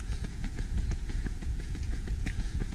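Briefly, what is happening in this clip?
Quick, steady running footsteps slapping on an asphalt road, heard over a low rumble from the moving camera.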